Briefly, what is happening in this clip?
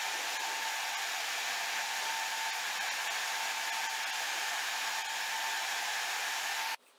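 Large axial fans of a corn dryer running.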